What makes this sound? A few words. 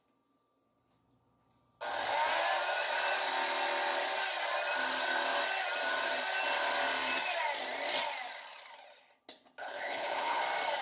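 electric knife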